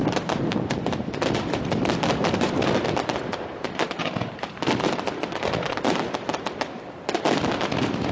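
Chiarappa Fireworks display: aerial shells bursting in a dense, continuous run of sharp crackling pops and bangs. It eases briefly, then comes back with a fresh volley about six and a half seconds in.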